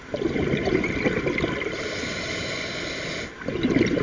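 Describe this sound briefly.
Scuba regulator breathing underwater: a hiss on each inhale.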